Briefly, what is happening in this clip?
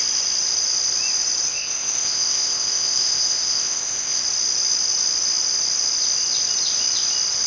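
Insect chorus of crickets and similar night insects.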